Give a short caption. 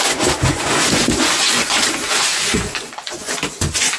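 Packing paper rustling and a cardboard box being handled as a paper-wrapped golf club is pulled out, with scattered knocks of the club and box being handled.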